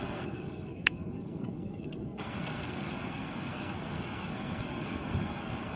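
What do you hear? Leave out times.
Tracked snow groomer's engine running steadily, with wind noise on the microphone.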